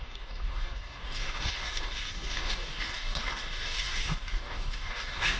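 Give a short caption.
Water splashing and sloshing against a surfboard, with steady wind rumble on an action camera's microphone and many short splashes from hand paddling. Later the rush of breaking whitewater grows as the board catches a wave and rides it in toward the shore.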